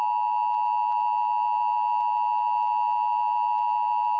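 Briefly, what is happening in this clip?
Emergency Alert System attention signal: the steady two-tone alert (853 and 960 Hz sounded together) that announces an emergency warning broadcast.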